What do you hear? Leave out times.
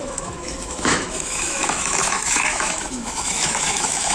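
Hand-cranked metal meat grinder mincing red onion.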